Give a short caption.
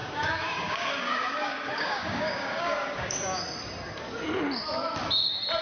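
Basketball bouncing on a gym floor, with short high sneaker squeaks and players and spectators shouting and talking, echoing in the large hall.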